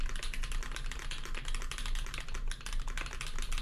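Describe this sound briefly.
Mechanical keyboard typing: an Alpine65 65% board with lubed Creamsicle linear switches on an FR4 plate, no sound dampening, and GMK keycaps, clacking in fast continuous typing.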